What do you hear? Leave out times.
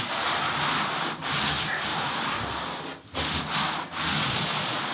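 Repeated rubbing and scraping strokes of a hand tool worked across DITRA membrane bedded in thinset, pressing the membrane down to embed it, with short pauses between strokes.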